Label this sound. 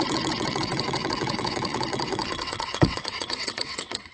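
Stirling engine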